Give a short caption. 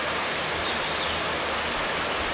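Steady rush of running water.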